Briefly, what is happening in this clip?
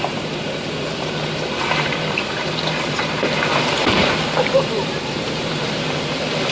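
Off-road Jeep grinding slowly over a rocky trail, heard from inside the cab as a steady engine and driveline rumble.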